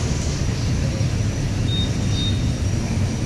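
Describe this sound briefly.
Steady low rumble of distant street traffic.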